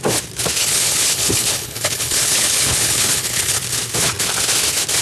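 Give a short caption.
Thin plastic bags rustling and crinkling as hands rummage through them, with dense crackling throughout.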